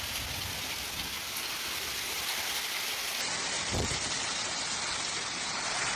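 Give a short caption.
Heavy rain and hail driven by strong wind: a dense, steady hiss with gusts buffeting the microphone.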